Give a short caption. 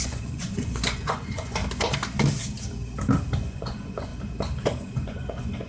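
Plastic lotion bottle shaken and squeezed upside down, giving irregular knocks and clicks.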